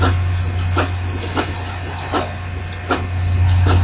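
HP Officejet 7500A inkjet printer printing the second side of a card-stock sheet. Its print-head carriage makes a short clack about every three-quarters of a second, over a steady low hum.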